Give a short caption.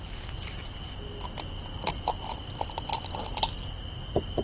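Light clicks and taps over a faint, steady high tone.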